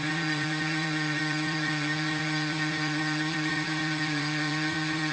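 Milling machine spindle running steadily as an end mill cuts a keyway pocket into a round shaft: an even whine made of several fixed pitched tones, the lowest one strongest.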